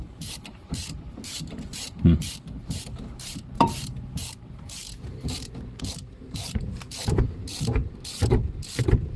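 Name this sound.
ratchet wrench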